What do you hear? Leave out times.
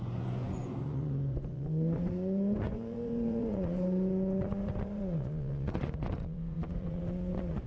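Infiniti G37 coupe's 3.7-litre V6 with catless exhaust and cold air intake, heard from inside the cabin while driving.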